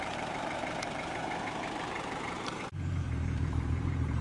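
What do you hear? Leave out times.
Off-road 4x4 engine working through mud. First a steady, noisy running with a faint regular ticking.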